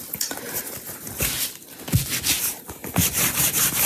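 A wet wipe rubbing back and forth over a plastic mesh stencil transfer lying on a work mat, in quick, uneven scrubbing strokes that become steadier near the end. A sharp click sounds about half a second in.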